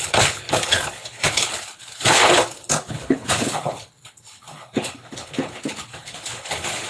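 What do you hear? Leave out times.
Kitchen handling noises: cardboard food packaging rustling and crinkling, and a dark pan of breaded shrimp and sweet potato fries being handled with clatters and clicks, in irregular bursts with short pauses.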